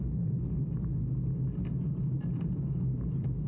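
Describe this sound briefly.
Steady low rumble of a bicycle riding along a wet asphalt road, heard through the bike-mounted camera: tyre and wind noise, with a few faint clicks.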